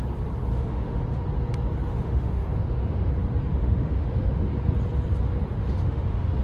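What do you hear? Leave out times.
NYC Ferry boat under way on the East River: a steady low rumble of engines, wind and water, with a faint steady hum above it.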